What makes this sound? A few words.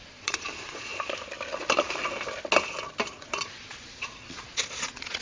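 plate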